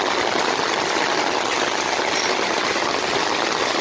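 Heavy rain falling on a flooded asphalt road: a steady, dense hiss of countless drops striking standing and running water.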